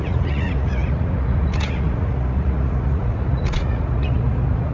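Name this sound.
diesel locomotive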